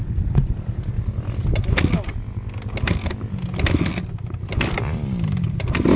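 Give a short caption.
Off-road vehicle engine at low revs under a heavy rumble.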